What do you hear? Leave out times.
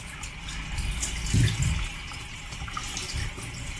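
Kitchen tap running into a sink as mackerel pieces are rinsed in a wire basket, with scattered knocks as the pieces are handled and set down.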